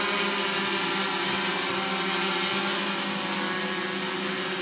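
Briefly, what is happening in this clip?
DJI F550 hexacopter's six electric motors and propellers buzzing steadily in hover.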